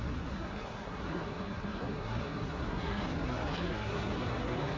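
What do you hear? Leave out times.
Ocean surf breaking and washing over coastal rocks, with wind buffeting the microphone.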